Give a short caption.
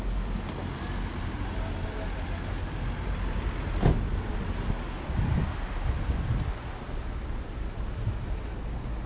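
Street ambience of road traffic: a steady low rumble of cars going by.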